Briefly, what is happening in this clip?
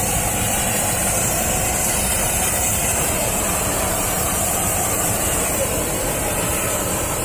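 Gas blowtorch burning steadily without a break while its flame singes a pig's head.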